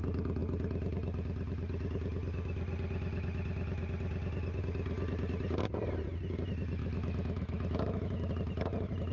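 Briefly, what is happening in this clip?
Indian Scout Sixty's liquid-cooled V-twin idling steadily through an upgraded aftermarket exhaust, with a deep, even note.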